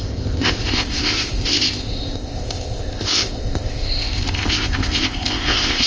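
Plastic bag of live blue crabs rustling and crinkling as a hand rummages among them, with scattered sharp clicks of shell and claw, over a steady low hum.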